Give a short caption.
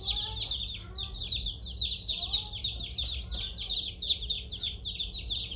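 A brood of newly hatched chicks peeping nonstop, many high, short, downward-sliding peeps overlapping into a dense chorus, over a steady low hum.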